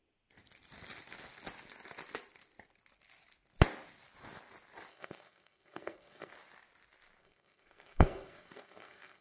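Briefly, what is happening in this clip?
Plastic air pillows from parcel packaging are crinkled and squeezed by hand until they burst, with six sharp, loud pops in all.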